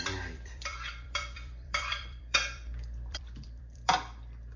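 Pan and kitchen utensils clinking and knocking: about half a dozen sharp knocks at irregular intervals, the loudest about two and a half and four seconds in.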